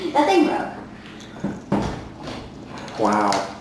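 Low, brief bits of talk, with a few sharp clicks or knocks about halfway through and again near the end.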